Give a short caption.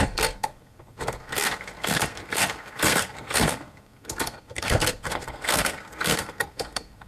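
Walther WSR 16 hand-cranked mechanical calculator working a multiplication. Light, scattered clicking of its setting mechanism comes first.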